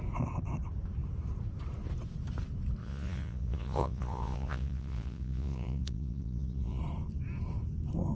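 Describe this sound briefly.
Hands unhooking and handling a caught porgy on rock: scattered short rustles and knocks over a steady low rumble.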